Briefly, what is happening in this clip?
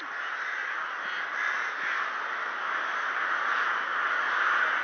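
A large flock of rooks calling: a dense, continuous din of cawing.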